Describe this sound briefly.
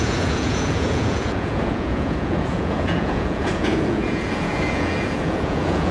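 Freight train cars rolling past, a steady rumble and clatter of steel wheels on rail.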